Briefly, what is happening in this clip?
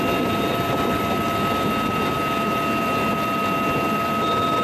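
Military helicopter in flight, heard from inside the cabin at an open door-gun position: a steady rush of rotor and wind noise under a constant high whine of several pitches.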